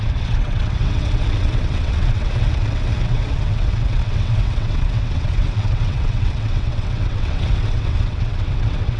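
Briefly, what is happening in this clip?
Motorcycle riding at steady road speed, heard from a bike-mounted camera: a loud, unbroken low rumble of wind on the microphone mixed with the engine and tyre noise.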